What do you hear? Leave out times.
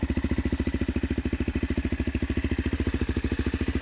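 Honda 650 dual-sport motorcycle's air-cooled single-cylinder engine running steadily at raised revs.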